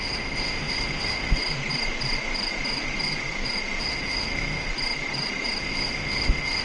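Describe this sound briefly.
Steady night insect chorus: a high trill pulsing in an even rhythm over a lower, unbroken trill.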